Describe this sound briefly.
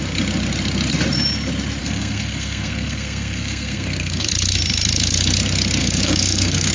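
Kubota L5018 tractor's diesel engine running steadily while pulling a Jones square baler, with frequent sharp knocks and rattles from the baler at work.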